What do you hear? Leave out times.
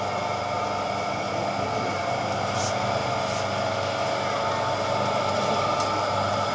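Electric sugarcane juice machine running steadily, its motor humming as a stalk of sugarcane is fed in and crushed between its rollers.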